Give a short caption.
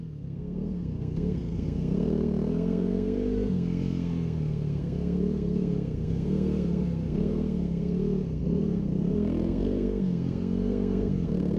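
A 2009 Yamaha WR250X's 250 cc single-cylinder four-stroke engine running on a dirt trail, its note rising and falling again and again as the throttle is opened and closed, sounding muffled.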